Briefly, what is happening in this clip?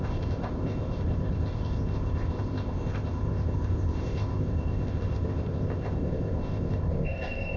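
Cabin noise of a DKZ31 metro train pulling into a station: a steady rumble with a faint steady whine.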